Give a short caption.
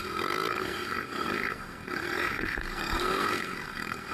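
Dirt bike engine revving up and down while riding a rough dirt trail, with sharp knocks and rattles from the bike at several points.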